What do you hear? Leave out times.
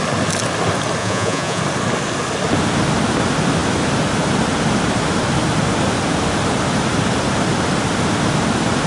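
Steady rushing hiss of steam venting from hot-spring vents.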